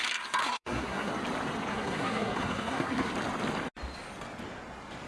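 A large wok of snails in their shells boiling and hissing over a wood fire, with the shells rattling as they are stirred at first. The sound breaks off sharply twice, and after the second break the bubbling is quieter and even.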